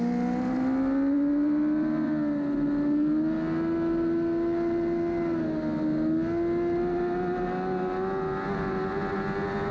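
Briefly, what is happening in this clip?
2008 Suzuki GSX-R1000's inline-four engine running hard at high revs on track.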